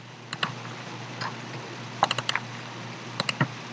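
Scattered clicks of a computer keyboard and mouse, single and in quick clusters of two to four, over a low steady hum.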